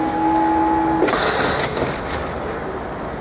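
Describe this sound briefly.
Level crossing audible warning sounding a steady two-tone alarm while the barriers rise after the train has passed.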